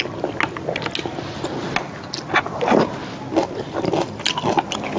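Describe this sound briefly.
Close-miked eating of spicy instant noodles: chewing with a steady run of wet mouth clicks and smacks, and several louder slurps of noodles.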